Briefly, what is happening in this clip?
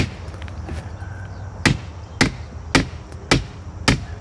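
A hammer striking the top of a rigid PVC fence post, driving it into the ground.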